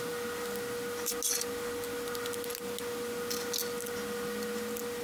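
Laser-cut Delrin plastic parts clicking and tapping against each other as they are handled and fitted together by hand: a few short clicks, several close together about a second in, over a faint steady hum.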